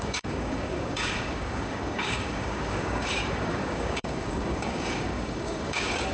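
A long-handled metal skimmer scraping against the wall of a giant plov kazan in several short strokes, roughly one a second, over the steady hiss of the carrots and oil cooking in the cauldron.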